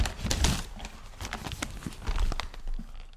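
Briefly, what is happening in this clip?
Paper takeout bag and paper sandwich wrappers rustling and crinkling as they are handled close to a microphone.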